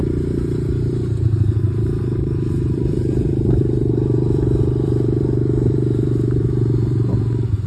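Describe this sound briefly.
Dirt bike engine running steadily while riding.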